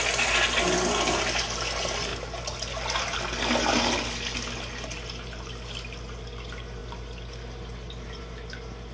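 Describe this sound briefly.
TOTO CS680BP toilet flushing.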